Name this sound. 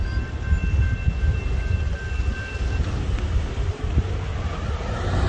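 crossing bell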